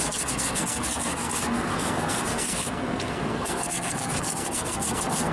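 Fine plastic-bristle brush scrubbing cleaning gel into a suede boot in rapid back-and-forth strokes, with a short pause about three seconds in.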